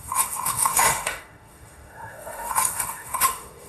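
A hilsa fish being cut on a boti, the upright curved blade: a few short, sharp scraping strokes of fish drawn against the metal, the loudest about a second in.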